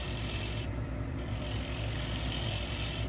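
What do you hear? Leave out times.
Wood lathe running with a steady low hum while a tool works the spinning pecan bowl, a high hiss of tool on wood that breaks off briefly several times as the tool comes off the work.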